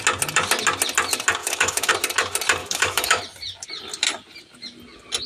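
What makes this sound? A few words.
ratchet wrench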